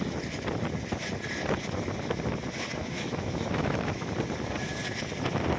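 Rumble and rattle of a moving passenger train coach, with wind buffeting the microphone at the open window.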